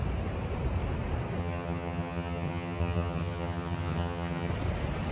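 Ocean surf washing over black lava rocks along the shore: a steady rush of water with a low rumble underneath.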